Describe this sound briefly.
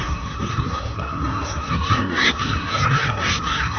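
A cloth rubbing back and forth on a car tyre's rubber sidewall, wiping spray paint off in repeated strokes, with a faint steady high hum underneath.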